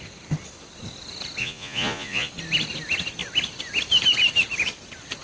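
A small bird chirping: a quick run of short, rising chirps that starts about one and a half seconds in and gets louder past the middle, over a faint steady insect trill.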